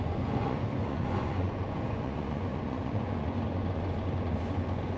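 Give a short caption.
Interior sound of a 2011 NABI 416.15 transit bus with a Cummins ISL9 diesel engine, running with a steady low drone over road noise.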